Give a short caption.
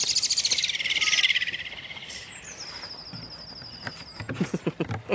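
Goats nibbling and mouthing right at the microphone.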